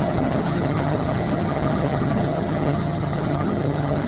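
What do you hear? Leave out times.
Helicopter in flight, heard from aboard: a loud, steady drone of engine and rotor that does not change.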